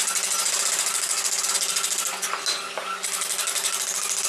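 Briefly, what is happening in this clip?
A wooden spoon handle being sanded by hand.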